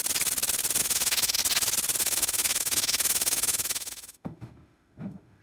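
Loud, steady hissing noise, strongest in the treble, that cuts off abruptly a little over four seconds in; after it, only a few faint knocks and rustles.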